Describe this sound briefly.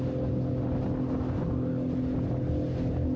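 Sea-Doo FishPro Scout personal watercraft running at a steady cruising speed through choppy waves, loaded with three riders. Its engine and jet pump hold one even tone over the rush of water under the hull.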